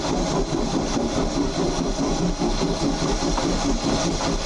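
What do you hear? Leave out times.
2-8-2 saddle tank steam locomotive running, heard up close at the driving wheels: a fast, even rhythm of exhaust chuffs over the clank of the running gear and wheels on the rails.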